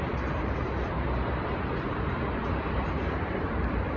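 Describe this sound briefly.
Steady low rumble of city traffic noise heard from high above the streets.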